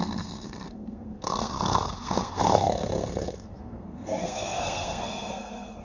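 A man snoring in his sleep: a few long snores with short breaks between them, the last one fading away.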